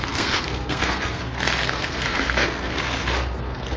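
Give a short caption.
Plastic courier mailer bag crinkling and rustling in irregular bursts as hands handle it and draw its contents out, over a steady low hum.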